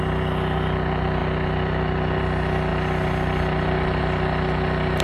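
An engine running steadily at idle, a constant low drone with an even hum. A single short click comes near the end.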